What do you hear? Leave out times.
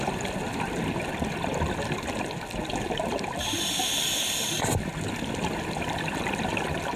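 Underwater scuba breathing through a regulator.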